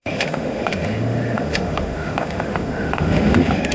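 A car driving, heard from inside the cabin: a steady low rumble of engine and road noise, with irregular sharp clicks throughout.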